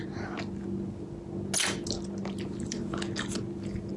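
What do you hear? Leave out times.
Biting and chewing on a frozen blueberry ice lolly, crunching the ice.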